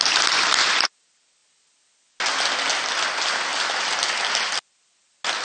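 Chamber applause, with a few sharp individual claps standing out in the first second. Twice the sound cuts out to complete silence, for about a second and then about half a second.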